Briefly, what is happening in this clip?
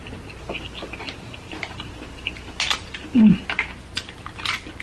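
A person chewing food close to the microphone: faint, scattered wet mouth clicks and smacks.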